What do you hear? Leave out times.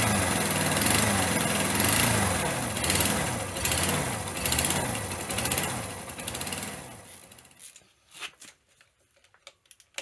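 Freshly rebuilt Yamaha SR125 single-cylinder four-stroke engine running, its revs rising and falling as the throttle is deliberately varied to run in the new engine.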